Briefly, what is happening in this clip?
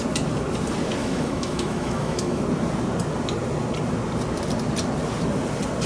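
Clothes hangers clicking and clinking against a wall hook and each other as garments are handled and taken down, over a steady rustle of the clothing.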